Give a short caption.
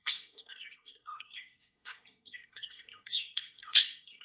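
Budgerigars chattering.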